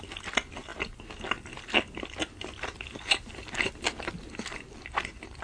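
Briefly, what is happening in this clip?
Close-miked chewing and biting of grilled meat and rice, full of short wet mouth clicks and smacks throughout.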